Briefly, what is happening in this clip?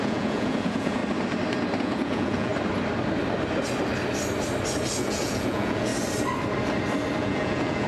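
Loaded double-stack intermodal well cars rolling past: a steady rumble of steel wheels on rail.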